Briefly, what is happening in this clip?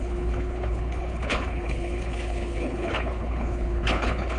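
Caterpillar hydraulic excavator running with a steady hum that dips off briefly now and then, while its bucket presses down on an uprooted tree's root ball. Many sharp cracks and snaps come from roots and wood splintering.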